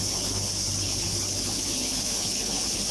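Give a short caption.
A small automatic flour milling machine running: a steady mechanical hum under a continuous high hiss.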